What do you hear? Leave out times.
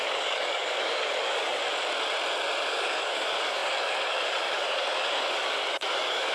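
Midland emergency weather radio's speaker hissing with steady static while tuned across the NOAA weather band, with no clear station coming through. A few faint clicks can be heard as the tune buttons are pressed.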